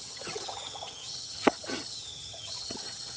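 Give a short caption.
Kitchen knife striking a wooden cutting board.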